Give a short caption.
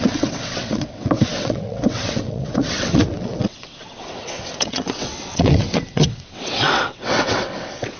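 Irregular knocks, scrapes and shuffling footsteps of someone moving about and handling things.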